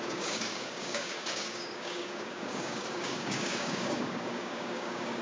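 Aluminum roofing-panel production line running: a press and conveyors carrying formed metal shingle panels give a steady drone with faint hum tones. Short bursts of metallic clatter come every second or so.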